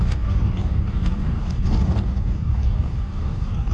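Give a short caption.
Wind buffeting a helmet or handlebar action-camera microphone at cycling speed, a steady deep rumble, over the hiss and crunch of bicycle tyres rolling on a sandy dirt track.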